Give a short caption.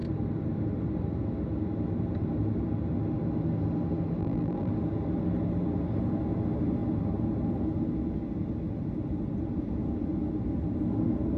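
Boeing 737-800 cabin noise: its CFM56-7B jet engines running, a steady rumble with a layered hum.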